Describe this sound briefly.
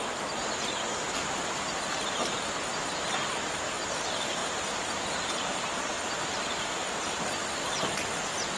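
Steady outdoor background hiss.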